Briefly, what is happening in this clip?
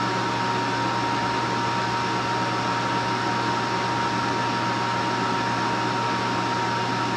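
Steady, unchanging hiss with a low hum and a thin high-pitched whine: constant background noise with no distinct events.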